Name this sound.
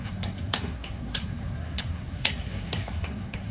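hatch lid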